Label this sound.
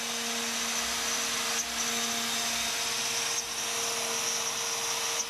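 CNC router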